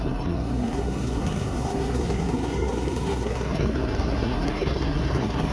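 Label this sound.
thresher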